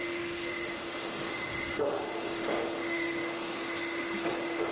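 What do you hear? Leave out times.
Pacvac backpack vacuum cleaner running with a steady motor whine while vacuuming, with a few sharp knocks along the way.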